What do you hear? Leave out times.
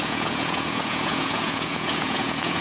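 Motorcycle engines idling steadily, with no revving and a couple of faint clicks.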